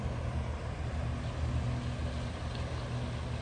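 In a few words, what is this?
motorboat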